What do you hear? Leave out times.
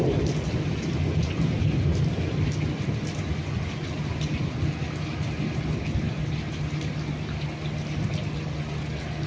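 Heavy rain pouring steadily onto a flooded concrete rooftop terrace, an even hiss of drops splashing into standing water.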